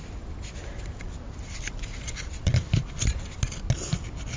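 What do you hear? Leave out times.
Hardtail mountain bike rolling over a loose, stony dirt track.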